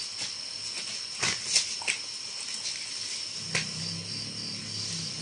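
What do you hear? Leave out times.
A German shepherd puppy scuffling and rustling on a plastic floor sheet while playing with a ball toy, with a few short scrapes and crinkles.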